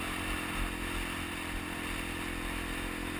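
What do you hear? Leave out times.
Suzuki DR-Z dual-sport motorcycle's single-cylinder engine running at road speed from on board, with wind rushing past.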